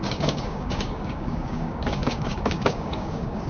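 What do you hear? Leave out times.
Sticky lint roller rolled back and forth over a garment's fabric, its adhesive sheet crackling against the cloth in a rapid, irregular run of small clicks.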